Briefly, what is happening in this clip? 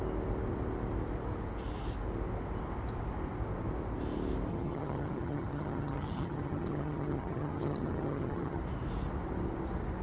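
Steady low rumble of distant highway traffic, with small birds chirping and insects calling over it in short high chirps.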